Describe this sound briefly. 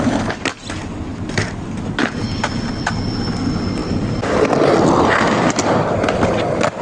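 Skateboard wheels rolling over concrete, with scattered sharp clacks of the board hitting the ground.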